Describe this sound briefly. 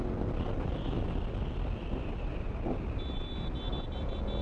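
Motorcycle engine running at speed under wind rush on the helmet microphone.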